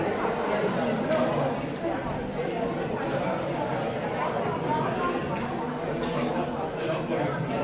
Charles-Eames-Straße, Weil am Rhein, Deutschland - Vitra - Inside
Innenaufnahme in Café
Weil am Rhein, Germany, 5 May 2019, ~12:00